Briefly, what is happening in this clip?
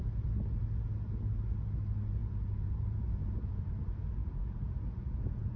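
1964 Pontiac GTO's 389 V8 running at a steady highway cruise, a constant low drone mixed with tyre and road noise, heard from inside the cabin.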